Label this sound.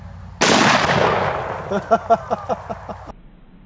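revolver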